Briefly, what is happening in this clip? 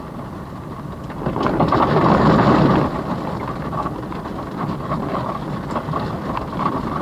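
Storm wind and rain buffeting a parked vehicle, heard from inside the cabin.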